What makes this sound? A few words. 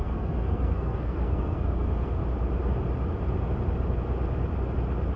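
truck cab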